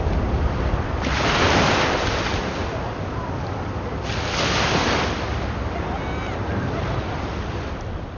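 Ocean surf washing onto a beach, with wind rumbling on the microphone; two waves swell up, about one and a half and four and a half seconds in, and the sound fades out near the end.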